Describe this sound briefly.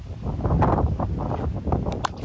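Wind buffeting a phone microphone in loud gusts, with a few sharp cracks of bat on ball in cricket nets.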